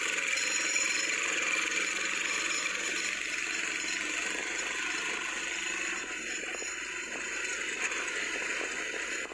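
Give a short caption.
An ATV's engine running while riding over a rough dirt trail, mixed with the rattle and clatter of the machine's body over the bumps.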